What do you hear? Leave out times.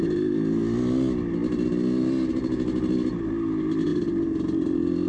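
Dirt bike engine running under way, its pitch rising and falling again and again as the throttle is opened and closed.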